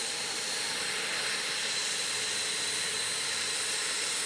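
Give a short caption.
Jet engine of a KAI T-50B trainer taxiing, its single turbofan giving a steady rushing roar with a high whine on top.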